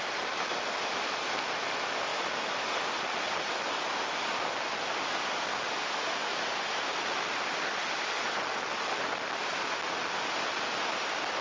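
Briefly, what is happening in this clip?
JetCat 160SE model jet turbine in flight, heard from a camera on the airframe: a steady rush of turbine exhaust and airflow with a faint high whine that dips and climbs in pitch.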